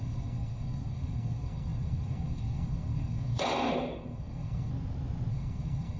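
A single .22 rimfire shot from a Walther GSP target pistol, heard from the target end: one sharp crack about three seconds in with a short echoing tail, over a steady low hum.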